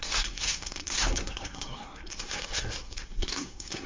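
Trading cards being handled and flipped through by hand, a quick, irregular run of sharp clicks and snaps as the cards slide against one another.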